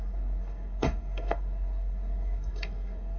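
Trading cards and their cardboard box being handled on a stone countertop: a soft brush, then one sharp tap about half a second in, followed by a few light clicks, over a steady low hum.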